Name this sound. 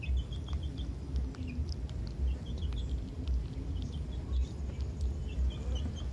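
bird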